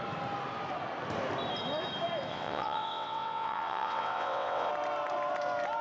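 Volleyballs being hit and bouncing on a busy tournament floor in a large echoing hall, with players shouting and calling out. A short high whistle sounds about two seconds in, and from about three seconds on several voices hold long shouts over one another.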